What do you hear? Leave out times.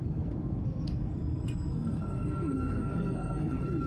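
Alstom NS-16 metro train heard from inside its cab, running through a tunnel with a steady rumble.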